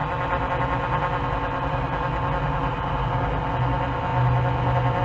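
DEWALT DCE580 cordless caulking gun's motor running steadily as it drives the plunger and pushes sealant out along a joint, a steady hum that grows slightly louder about four seconds in.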